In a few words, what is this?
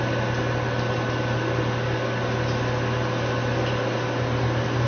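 electric motor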